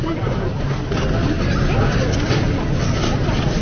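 Busy supermarket ambience: a steady low hum with indistinct chatter of shoppers in the background.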